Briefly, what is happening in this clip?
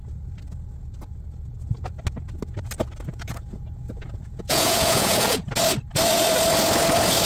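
Light clicks and knocks of tidying over a low hum.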